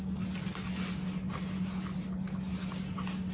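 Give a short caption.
Soft rustles and a few small clicks as hands handle a burrito and its white wrapping while eating, over a steady low hum.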